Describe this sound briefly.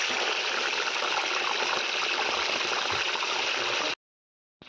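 Chicken pieces frying in hot oil in a black wok: a loud, steady sizzle.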